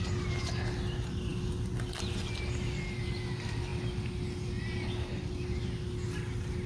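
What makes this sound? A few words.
pruner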